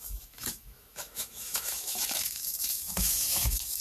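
Paper wrapper of a 1992-93 O-Pee-Chee hockey card pack being torn open and crinkled in the hands. Scattered crackles grow denser and louder near the end.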